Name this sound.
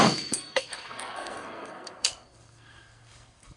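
gunshot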